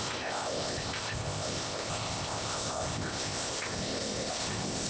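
Sauce-coated squid pieces sizzling on a flat griddle while a metal spatula scrapes and tosses them, with a few sharp clicks of the blade against the plate.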